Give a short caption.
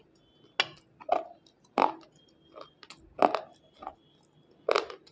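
White unshaped slate pencil being bitten and chewed.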